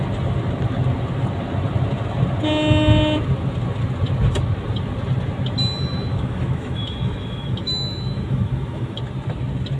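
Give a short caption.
Steady low road and engine rumble heard from inside a moving car's cabin.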